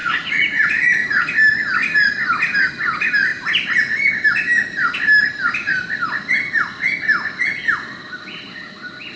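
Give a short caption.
Several forest birds calling at once.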